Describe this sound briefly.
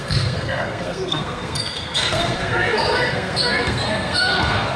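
Basketball bouncing on a hardwood gym floor during play, with voices of players and spectators echoing through a large hall.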